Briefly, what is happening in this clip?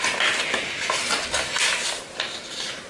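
Origami paper being folded and creased by hand: irregular crinkling and rustling.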